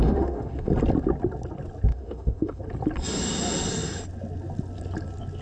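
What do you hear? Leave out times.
Scuba diver breathing through a regulator underwater.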